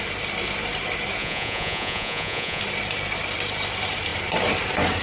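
Mashed mackerel masala sizzling steadily in a pot on a gas hob. A little over four seconds in, a wooden spoon starts stirring, scraping and knocking against the pot several times, the loudest sounds.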